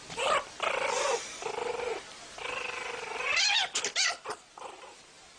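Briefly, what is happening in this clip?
High-pitched cries from a puppy and a kitten play-fighting.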